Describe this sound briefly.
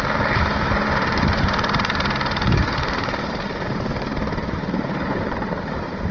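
Firefighting helicopter carrying a slung water bucket, its rotor and engine running as it flies overhead.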